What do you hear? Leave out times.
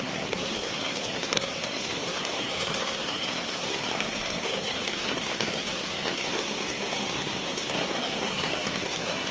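Steady hiss of falling rain mixed with the rush of the swollen, flooding river.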